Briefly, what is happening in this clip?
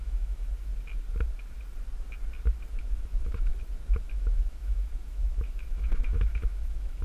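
Wind buffeting the microphone of a snowkiter's head-mounted camera in a steady low rumble. Irregular knocks run through it as the rider bumps over tracked snow.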